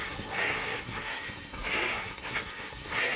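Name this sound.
breathing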